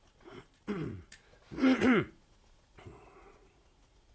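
A man clearing his throat: a short low sound about a second in, then a louder one just after.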